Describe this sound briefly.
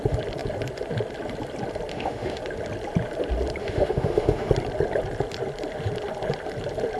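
Muffled sound of seawater heard through a submerged camera.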